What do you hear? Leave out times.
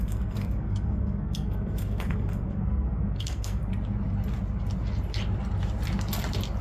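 Scattered light clicks and rustling from handling a dog harness's fabric straps and buckles, over a steady low hum.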